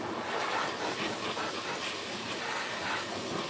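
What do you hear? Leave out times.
Pet grooming blower blowing a steady rush of air through its hose to dry a cat's coat, rising and falling in loudness.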